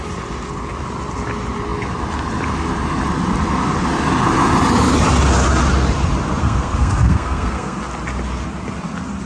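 A vehicle passing by, its noise swelling slowly to a peak about five seconds in and then fading away, with wind buffeting the microphone.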